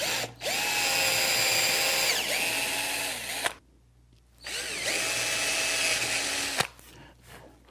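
Cordless drill with a small twist bit boring pilot holes, in two runs: the first about three seconds, its motor whine falling in pitch as it slows, the second about two seconds, stopping sharply.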